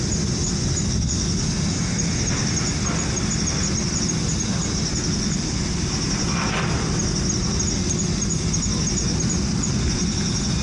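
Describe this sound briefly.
A steady, high-pitched chorus of summer insects with fast regular pulses, over a low steady rumble.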